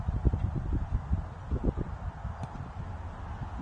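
Wind buffeting the phone's microphone: irregular low rumbling gusts with a faint hiss.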